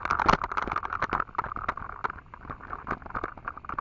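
Mountain bike rolling down a rough dirt-and-gravel track: a rapid, irregular clatter of knocks and rattles as the bike and camera jolt over stones, over a steady hiss of tyre and wind noise.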